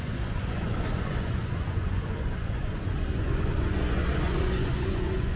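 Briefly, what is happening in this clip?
City street traffic: motor vehicles running past in a continuous rumble.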